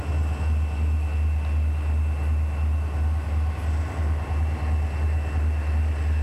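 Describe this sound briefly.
A lashup of EMD diesel locomotives, an SD40T-2 leading SD45-type units, working a freight train.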